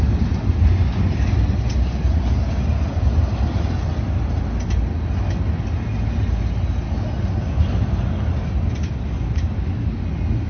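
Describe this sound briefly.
Double-stack intermodal freight train rolling past: a steady low rumble of steel wheels on the rails.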